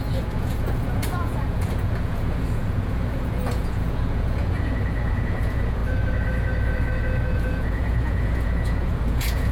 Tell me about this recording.
Neihu Line (Taipei Metro) from Xihu Station to Dazhi Station, Sony PCM D50 + Soundman OKM II